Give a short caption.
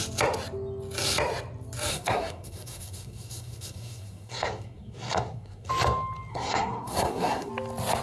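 A knife chopping vegetables on a cutting board.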